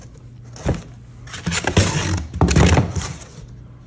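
Cardboard shipping box being handled and lifted away: a light knock about a second in, then a couple of seconds of cardboard scraping and rustling.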